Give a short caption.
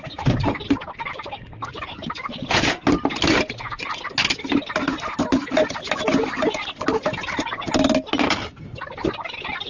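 Scattered clicks and knocks of steel kitchenware being handled on a gas stovetop: vessels, a lid and a ladle clinking against each other and the hob.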